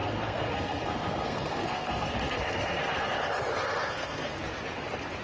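O gauge model trains running on the layout's track: a steady rolling rumble with a fine clatter of wheels over the rails, swelling as a train passes close about two and a half to three and a half seconds in.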